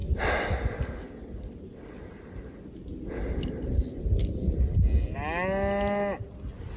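A cow moos once, a call about a second long that rises in pitch at the start and then holds steady, about three-quarters of the way in.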